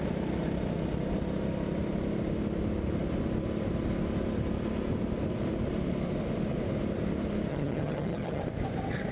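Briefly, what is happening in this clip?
Rental racing kart's engine running hard, heard close up from a camera mounted on the kart, its pitch rising and falling with the throttle through the corners.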